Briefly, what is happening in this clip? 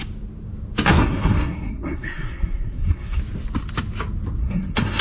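Steel lever and log-handling gear on a portable sawmill clanking and creaking as a large pine log is levered on the mill bed.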